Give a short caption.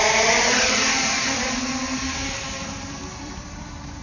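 Force1 F100 Ghost brushless quadcopter's motors and propellers spinning up for takeoff.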